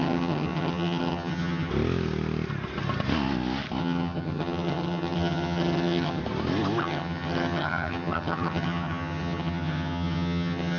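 Small dirt bike's engine running hard, its pitch rising and falling repeatedly as it is ridden around a dirt loop; the sound cuts off suddenly near the end.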